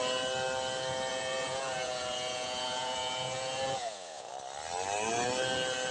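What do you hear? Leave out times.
Stihl 070 two-stroke chainsaw at full throttle, ripping a log lengthwise.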